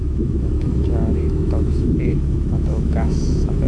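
Steady low rumble of a Yamaha Aerox 155 scooter being ridden, its single-cylinder engine mixed with heavy wind buffeting on the handlebar-mounted camera microphone.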